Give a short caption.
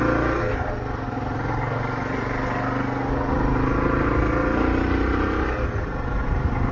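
Motorcycle engine heard from the rider's seat, pulling through the gears.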